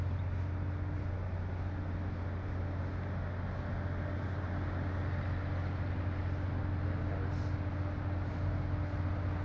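A steady low motor hum with a constant pitch, unchanging throughout.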